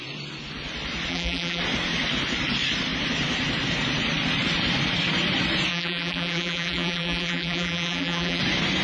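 Steady rain and the hiss of cars driving along a wet road, growing louder from about half a second in.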